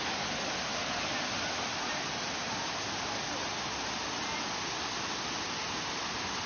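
Waterfall pouring over rock ledges into a pool: a steady, even rush of falling water.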